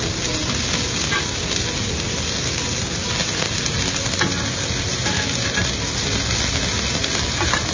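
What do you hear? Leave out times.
Batter and bean sprouts frying in hot oil on a wide flat pan: a steady sizzle.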